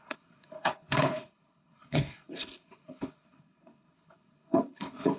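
Handling noise: about seven sharp knocks and clatters in uneven bunches, over a faint steady hum.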